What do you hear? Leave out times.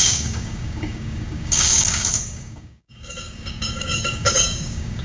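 Socket ratchet wrench clicking in short bursts as the cover bolts are turned out of a flow control valve.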